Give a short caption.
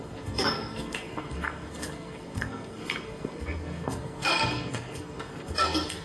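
Metal forks and spoons clinking and scraping on ceramic plates while eating, in irregular light clicks.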